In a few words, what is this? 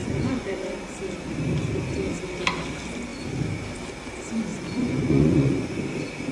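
voices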